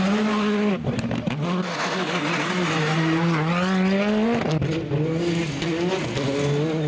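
Turbocharged four-cylinder R5 rally cars revving hard through a gravel corner one after another, with the revs climbing steeply toward about four and a half seconds in, then dropping. Stones and gravel crackle under the tyres.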